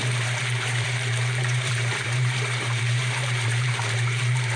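Colormaq 10 kg tanquinho (semi-automatic washing machine) agitating a load of clothes: a steady low motor hum under sloshing, swishing water. The owner says it runs noisily instead of silently, as if binding or dry at the agitator shaft, or with a slipping belt. No coin rattle is heard.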